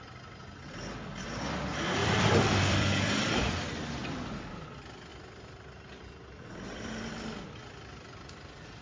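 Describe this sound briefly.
Isuzu D-Max pickup's engine revved up and let fall back.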